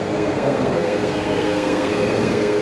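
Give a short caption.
Passenger elevator running.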